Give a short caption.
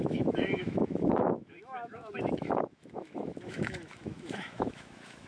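Axe chopping into a waterlogged log lying in a creek, making irregular knocks amid water splashing.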